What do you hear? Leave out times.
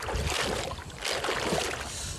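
Water sloshing and splashing in swells.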